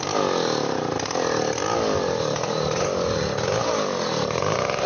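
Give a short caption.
Two-stroke chainsaw running continuously, its engine pitch repeatedly dropping and rising again as it is throttled and bogs into a tree trunk during bucking cuts.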